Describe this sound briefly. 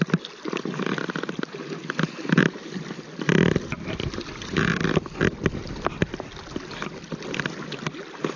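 River current rushing and splashing around a wading angler.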